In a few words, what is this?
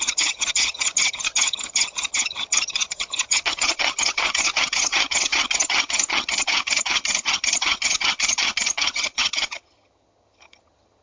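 scraping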